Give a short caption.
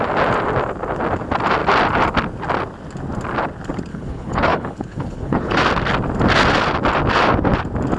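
Wind buffeting the microphone of a camera on a moving mountain bike, in gusting surges, with the crunch of knobby tyres on a dirt trail and frequent small knocks and rattles as the bike rolls over bumps.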